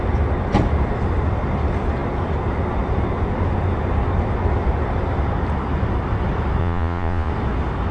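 Steady low rumble of vehicle engines and outdoor traffic noise, with a single light click about half a second in.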